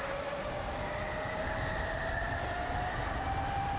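Go-kart running on an indoor track, heard from on board: a steady motor whine that rises slowly in pitch as the kart picks up speed, over a constant low rumble.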